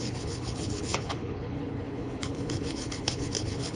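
Kitchen knife sawing back and forth through a whole red onion on a wooden cutting board, slicing it into rings: soft, quick rhythmic rasping strokes with a few sharper clicks.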